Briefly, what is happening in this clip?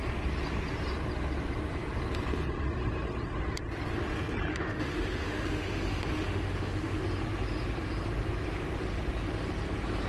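Twin propeller engines of a high-wing military transport plane running steadily as it rolls away down the runway.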